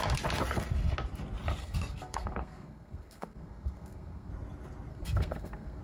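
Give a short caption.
Plastic bags of frying powder and pancake mix crinkling as the powder is spooned out into a stainless steel bowl.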